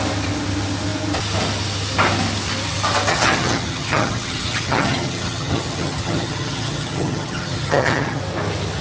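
Vegetables sizzling as they fry in a steel pan over a gas burner, with several sharp knocks and scrapes of utensils against the pan. A steady low hum runs underneath.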